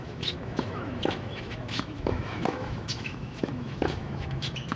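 Tennis rally on an outdoor hard court: sharp pops of the ball coming off racket strings and bouncing on the court, several times, the loudest about halfway through, with quick footsteps and short shoe squeaks in between.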